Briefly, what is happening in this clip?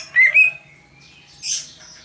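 Male greater green leafbird (cucak hijau) singing: bursts of quick chirps and whistled notes, in phrases broken by short pauses, over a faint low hum.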